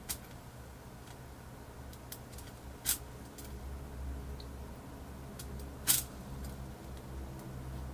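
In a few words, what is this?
diode leads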